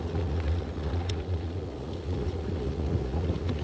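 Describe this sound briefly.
Wind buffeting the action camera's microphone and mountain-bike tyres rolling over a gravel road at speed, a steady rushing rumble.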